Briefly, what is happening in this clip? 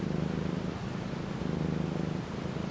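A mother cat purring steadily while her young kittens nurse against her.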